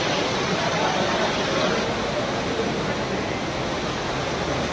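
Heavy rain pouring down in a steady hiss, with water splashing onto flooded ground.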